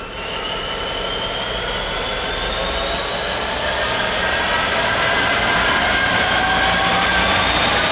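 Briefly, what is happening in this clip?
Two Freightliner Class 66 diesel locomotives.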